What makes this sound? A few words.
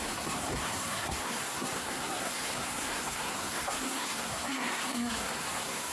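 stream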